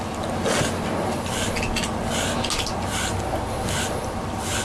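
FURminator de-shedding comb drawn through a short-haired cat's fur in a run of short brushing strokes, roughly two a second.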